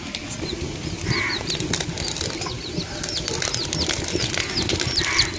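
Small birds chirping over and over in short, high, down-curving chirps, with scattered sharp clicks and taps among them.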